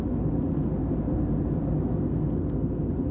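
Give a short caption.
Steady cabin noise of an Airbus A320neo in flight: an even rush of engine and airflow noise with a low, steady drone underneath.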